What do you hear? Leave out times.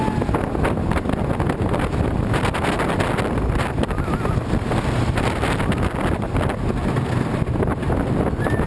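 Lightning Racer's wooden coaster train running at speed: a loud, steady rumble and clatter of the wheels on the wooden track, mixed with wind buffeting the microphone. Short screams and shouts from riders rise over it now and then.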